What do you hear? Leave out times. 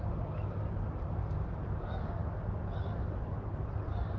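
Steady low outdoor background rumble, with short faint bird chirps scattered through it.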